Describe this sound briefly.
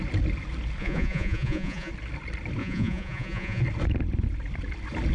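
Wind buffeting a deck-mounted microphone and water rushing and splashing along the hull of a Laser sailing dinghy moving fast through choppy water. The noise comes in uneven gusts, heaviest in the low end.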